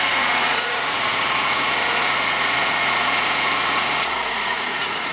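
Toro zero-turn riding mower's engine running steadily as it drives, its note falling about four seconds in, then the sound cuts off abruptly.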